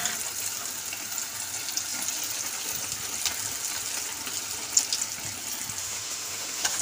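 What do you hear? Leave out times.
Meat-filled dough patties frying in plenty of hot oil in a pan.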